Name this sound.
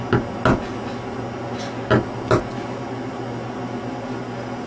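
knife cutting wax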